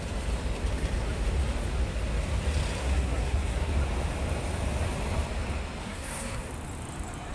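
City street traffic noise: a low rumble from a tram pulling away and passing cars, loudest in the middle and easing near the end.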